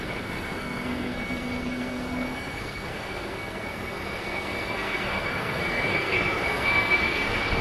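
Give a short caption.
Boeing 767-300ER's twin General Electric CF6-80C2 turbofans at takeoff power as the jet rolls down the runway and lifts off.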